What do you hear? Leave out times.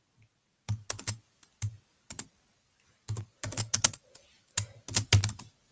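Typing on a computer keyboard.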